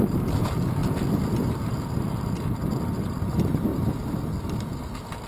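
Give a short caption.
Wind buffeting and road rumble picked up by a handlebar-mounted GoPro Hero 2 on a moving bicycle.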